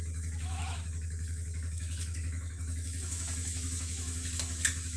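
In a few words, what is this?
hum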